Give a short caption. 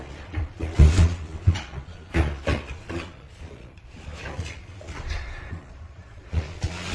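Irregular thumps, knocks and scrapes of a person clambering in under a garage door and moving about among furniture.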